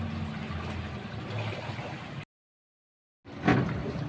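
Motorboat engine running steadily. It cuts off abruptly to about a second of silence, then the boat noise returns with a sharp knock near the end.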